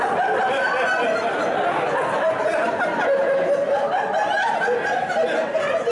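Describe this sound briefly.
Several people talking over one another and laughing, a continuous murmur of chatter with chuckles mixed in.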